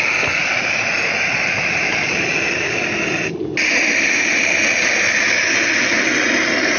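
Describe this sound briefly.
Aerosol can of inverted marking paint spraying onto grass in one long hiss.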